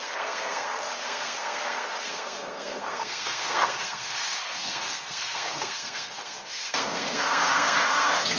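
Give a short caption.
A cloth scrubbing a sink faucet with a rubbing, hissing sound.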